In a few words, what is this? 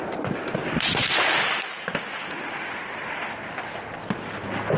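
gunshot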